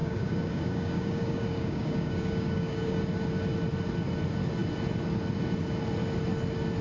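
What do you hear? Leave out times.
Steady cabin noise of a Boeing 737-800 in flight, heard from inside the cabin: a rush of air with the drone of its CFM56 engines.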